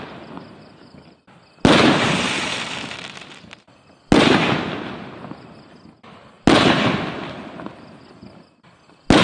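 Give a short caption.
Brothers Fireworks Grand Jury 5-inch canister artillery shells (1-3/4 in.) going off one after another.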